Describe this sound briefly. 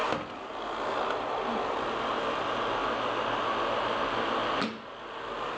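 Canister vacuum cleaner running with a steady rushing noise.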